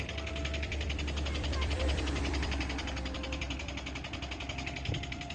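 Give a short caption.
Tube-well pump engine running with a rapid, even chugging, while water pours from its outlet pipe.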